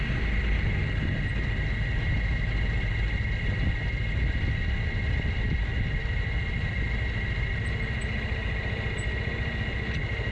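Motorcycle riding at a steady pace: the engine runs with a constant rumble of road and wind noise and a steady whine, with no change in speed.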